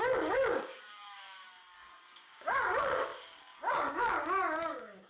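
German shepherd howling and barking at a cell phone ringtone, in three loud bouts of wavering, yowling calls: at the start, about three seconds in, and about four seconds in. A ringtone plays faintly between the bouts.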